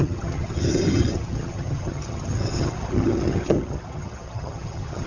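Water rushing and splashing along a racing sailboat's hull, with wind rumbling on the microphone and a couple of sharp knocks from the boat's gear.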